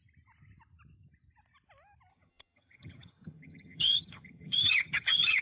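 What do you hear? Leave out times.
Grey francolin calling.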